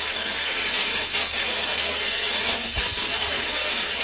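Steady hiss of background noise, with a couple of faint low thumps about three seconds in.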